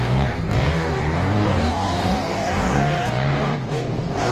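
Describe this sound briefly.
Dirt-bike engines revving on a motocross track, their pitch rising and falling over and over.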